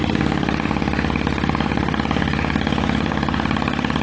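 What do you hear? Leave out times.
Steady drone of a river launch's diesel engines under way.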